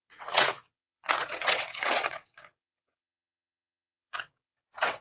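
Food packaging crinkling as it is handled, in several short, irregular bursts.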